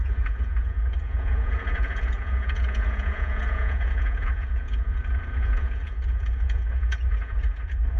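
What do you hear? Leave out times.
Inside the cabin of a BMW 318i E30 rally car at speed on a gravel road: the four-cylinder engine running hard with a heavy rumble, its pitch rising and falling with the throttle, over gravel noise from the tyres and many short clicks and rattles of stones and loose parts.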